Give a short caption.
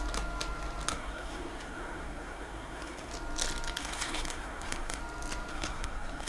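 Foil wrapper of a 2017 Panini Phoenix football card pack crinkling and tearing as it is opened by hand.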